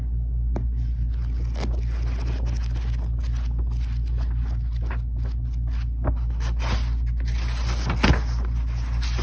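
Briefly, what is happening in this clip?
Paperback book's paper pages being handled and flipped.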